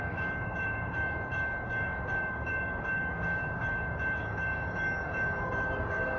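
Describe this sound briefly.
Railroad grade-crossing bell ringing steadily.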